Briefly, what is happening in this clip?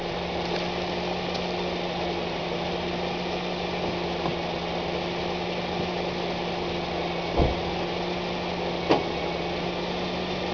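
Mercedes-Benz W203 C200 Kompressor's supercharged four-cylinder engine idling steadily.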